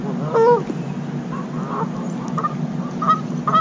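Geese honking: about five short calls, the loudest about half a second in and two close together near the end.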